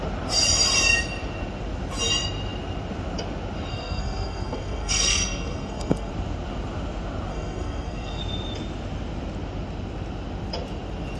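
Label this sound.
train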